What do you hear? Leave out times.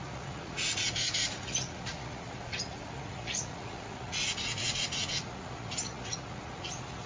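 Carolina wren calls.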